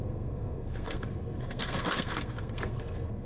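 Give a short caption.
Plastic chip bag crinkling and rustling as it is handled.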